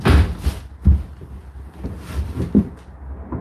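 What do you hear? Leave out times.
Hard plastic knocks and clicks as the fluff filter of an Indesit condenser tumble dryer is unclipped and pulled out of the door opening.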